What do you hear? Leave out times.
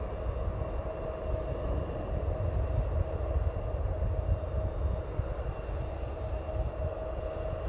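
Airbus A330-900neo's Rolls-Royce Trent 7000 turbofans at takeoff thrust.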